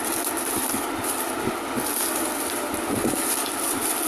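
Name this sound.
bubble wrap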